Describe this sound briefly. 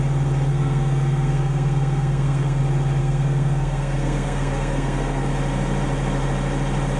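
Denyo DCA-15SS-N diesel generator's three-cylinder 1.6 litre Nissan diesel engine running steadily at its governed speed, fully warmed up and running smoothly.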